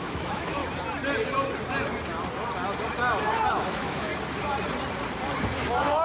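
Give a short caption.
Scattered shouts and calls from players and spectators over a steady wash of water splashing from swimming water polo players.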